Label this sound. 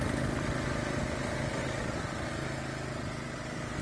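tiller engine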